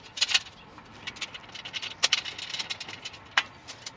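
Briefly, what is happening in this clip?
Scattered light metal clicks, taps and rattles of kettle-grill hardware being handled and fitted.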